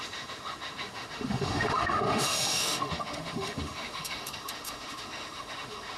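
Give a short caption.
Scuba diver breathing through a regulator underwater.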